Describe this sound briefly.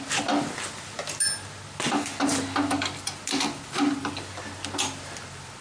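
Drill press chuck being tightened around a 5/16-inch twist drill bit: a string of light, irregularly spaced clicks and ticks.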